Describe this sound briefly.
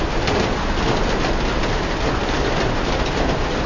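Steady rain, an even hiss dense with the ticks of individual drops hitting surfaces close by.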